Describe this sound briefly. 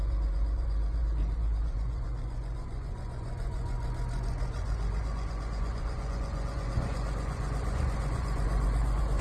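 Caterpillar D7R bulldozer's diesel engine idling steadily, a low rumble.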